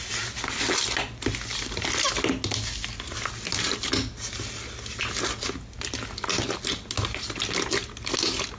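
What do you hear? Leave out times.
Slime being squeezed and kneaded by hand, a dense stream of sticky pops, clicks and crackles.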